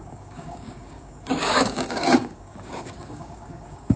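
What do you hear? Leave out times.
Sheets of pool stair foam being handled and rubbed against the concrete steps.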